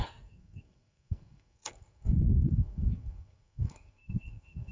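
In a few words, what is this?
fishing rod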